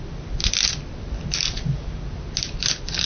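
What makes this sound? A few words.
scalp massager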